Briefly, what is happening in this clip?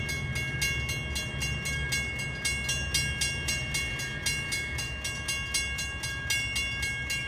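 A passenger train running on the rails over a steady low engine rumble.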